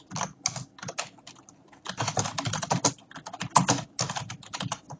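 Typing on a computer keyboard: an uneven run of key clicks as a short phrase is typed out, with the keystrokes coming faster in the middle.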